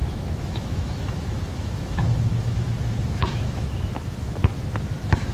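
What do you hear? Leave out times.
Basketball bouncing on a concrete court.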